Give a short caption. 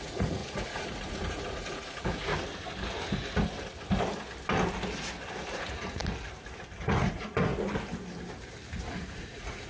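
Wooden spoon stirring and scraping chopped vegetables and spices in a skillet, with a faint sizzle as they cook down and soften.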